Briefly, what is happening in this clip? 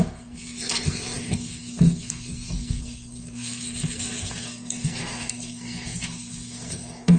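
Cleaning a stainless steel kitchen sink.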